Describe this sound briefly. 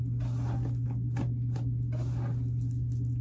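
Hairbrush strokes through long, tangled hair.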